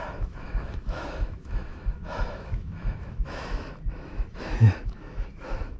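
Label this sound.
breathing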